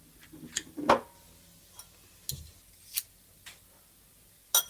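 Metal spoon clinking and scraping against a glass jar and a glass bowl while chocolate spread is scooped out: a series of short, sharp clinks, loudest about a second in and again near the end.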